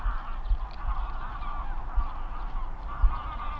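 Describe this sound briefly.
A large flock of geese honking in a dense, continuous chorus of overlapping calls, with wind rumbling on the microphone.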